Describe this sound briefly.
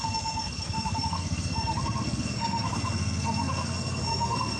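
A motor engine running nearby.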